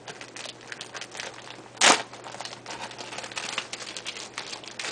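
Plastic bag packaging crinkling and rustling as it is opened and handled by hand, with one sudden loud crinkle about two seconds in.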